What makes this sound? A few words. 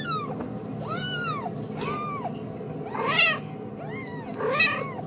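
kitten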